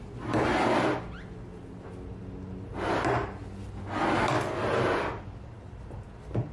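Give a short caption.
A vinegar-dampened cloth is rubbed around the rims of glass mason jars in repeated short swipes, wiping them clean before the lids go on. Several sharp glass clinks and knocks come in between the swipes as the jars are handled.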